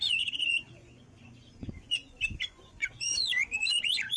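Oriental magpie-robin singing loudly in phrases of varied whistled notes, pitch glides and sharp clicks. A short phrase comes near the start, and a longer, rapid run fills the second half.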